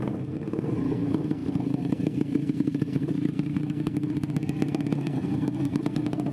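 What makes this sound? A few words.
motorcycle engine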